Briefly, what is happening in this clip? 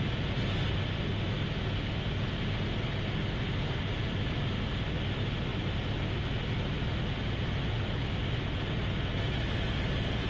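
Helicopter in flight heard from inside the cabin: its rotor and turbine engine make a loud, steady drone, heaviest in a low rumble, with a faint thin whine above it.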